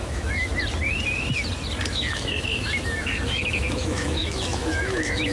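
Small birds chirping, many short rising and falling notes, over a steady low outdoor rumble.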